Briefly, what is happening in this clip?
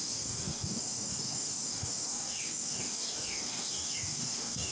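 A steady, high-pitched chorus of insects buzzing without a break.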